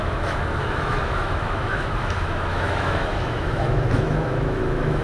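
Low rumble of a motor vehicle engine going by, growing louder near the end.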